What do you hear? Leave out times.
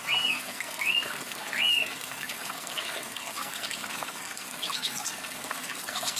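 Steady trickling of running water, with a small songbird chirping over it in several runs of short, quick notes.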